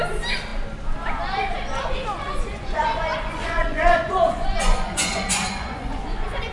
Rue du Stade, Piney, France - Récréation dans la cour du collège
C'est l'heure de la pause de l'après-midi au collège des Roises, les élèves sortent dans la cour.